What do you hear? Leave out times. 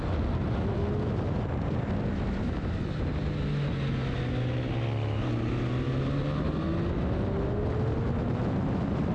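Triumph Street Triple RS 765's three-cylinder engine at full track pace. Its pitch climbs in repeated sweeps as it accelerates up through the gears and drops back between them.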